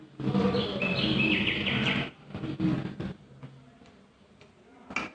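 A bird chirping for about two seconds near the start, with a steady low hum beneath it. A single sharp click comes about four and a half seconds in.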